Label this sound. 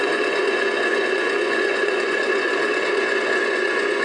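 RC truck motor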